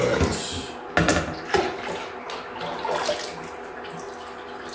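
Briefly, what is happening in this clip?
Lye solution poured from a glass measuring pitcher into a stainless steel pot of soap-making oils.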